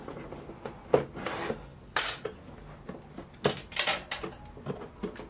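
A cardboard keyboard box being handled and shifted on a desk: a few scattered knocks and taps, with a short stretch of rubbing and scraping about three and a half seconds in.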